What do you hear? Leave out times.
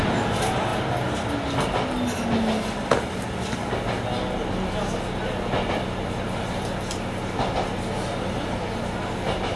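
Mizushima Rinkai Railway MRT300 diesel railcar running with its engine under power.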